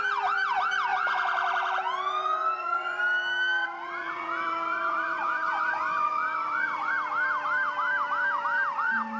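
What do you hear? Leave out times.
Several emergency-vehicle sirens on ambulances and fire trucks sounding together, overlapping wails rising and falling with fast yelping warbles cutting in at times.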